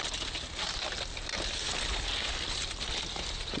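Yucca flower stalk and stiff leaves crackling, snapping and rustling as the stalk is worked loose and pulled free of the plant. It is a run of small, irregular cracks.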